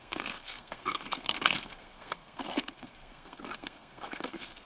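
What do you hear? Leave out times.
Fresh cabbage leaves pulled and torn off the head by hand: crisp crinkling and snapping.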